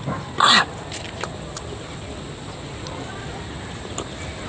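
A single short, sharp breath noise from the man eating, about half a second in, over faint background with a few soft clicks.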